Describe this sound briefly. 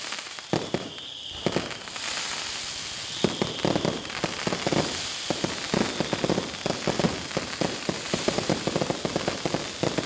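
Aerial fireworks display: a rapid string of bangs from bursting shells over continuous crackling stars.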